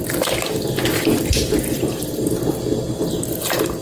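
Raw pork shank dropped into a stockpot of water and hominy, making a few faint splashes.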